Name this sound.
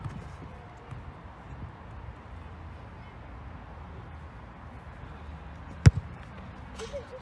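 football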